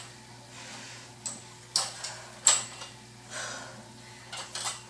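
A few sharp, irregular clicks and knocks, about five in all with the loudest near the middle, as a metal-framed dip station is handled and set up for reverse pull-ups.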